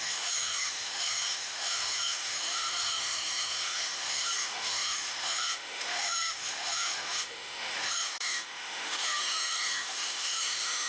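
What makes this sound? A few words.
angle grinder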